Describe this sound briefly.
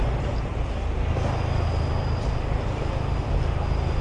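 Urban traffic.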